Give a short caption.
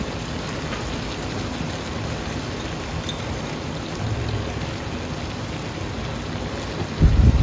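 Mutton pieces in yogurt gravy frying in oil in a wok on a high flame, a steady even sizzle.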